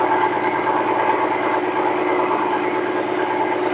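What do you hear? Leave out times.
Forklift engine running under load.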